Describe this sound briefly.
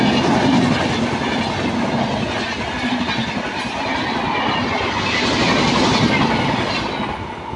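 An Indian Railways express's LHB passenger coaches passing close by at speed, with a continuous loud rumble and clatter of wheels on the rails.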